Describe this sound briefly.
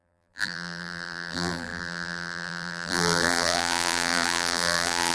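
GEPRC Cinelog 35 cinewhoop's brushless motors and ducted propellers, recorded on the drone's own camera.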